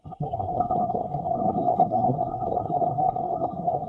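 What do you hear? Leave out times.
Scuba regulator breathing heard underwater: a short hiss of inhalation through the demand valve.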